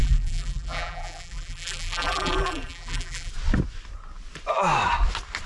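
A hiker breathing hard, out of breath from a steep climb, with two long breaths about two seconds in and about five seconds in. Near the end, boots knock sharply on rock as he gets up and steps off.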